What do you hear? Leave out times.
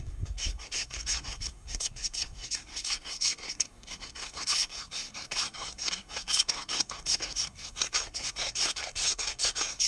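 A knife blade scraping along a thin painted metal window strip in quick repeated strokes, shaving off the old white coating.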